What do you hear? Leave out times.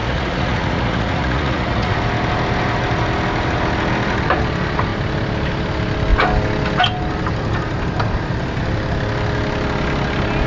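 Schaffer mini articulated loader's engine idling steadily, with a few sharp metallic clicks and clanks as the grapple attachment's hydraulic hose couplings are handled.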